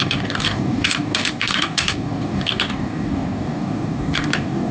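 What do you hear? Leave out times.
HyperX Alloy Origins Core mechanical keyboard with HyperX Aqua tactile switches being typed on, full words in quick runs of key clicks with short pauses.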